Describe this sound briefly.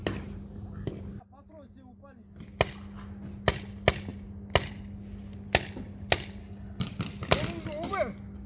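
Paintball markers firing during a game: sharp, irregular pops, some single and some in quick strings, scattered through the whole stretch.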